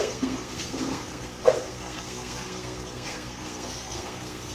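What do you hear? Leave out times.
Two short taps.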